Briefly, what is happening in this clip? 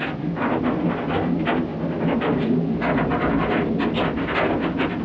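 Clicking, scraping and rattling of hand tools and screws against a clothes dryer's sheet-metal back panel, the work of taking the panel off.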